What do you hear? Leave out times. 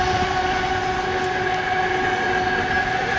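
Radio-controlled racing speedboat running at speed.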